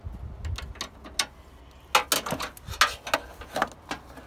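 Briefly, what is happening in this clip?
Plastic headlight assembly of a 2007 Ford Fusion and hand tools clicking and rattling as the last screw is taken out and the headlight is worked free.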